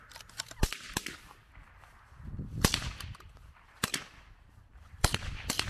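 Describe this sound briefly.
.22 LR rifles firing.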